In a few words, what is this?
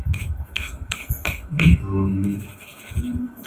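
pencil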